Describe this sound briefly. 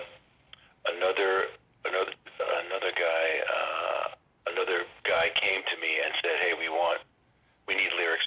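A voice heard over a narrow, thin telephone line, in phrases with short pauses.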